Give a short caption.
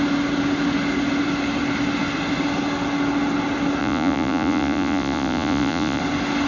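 Applied Aquablaster 100 l Extreme wet-blasting unit running steadily.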